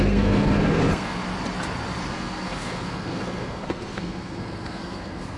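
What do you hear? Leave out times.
Car engine and road noise heard from inside the cabin while driving.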